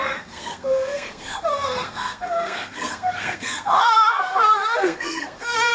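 A man's wordless high-pitched whimpering and moaning: a run of short whining cries that bend up and down in pitch, louder from about three and a half seconds in.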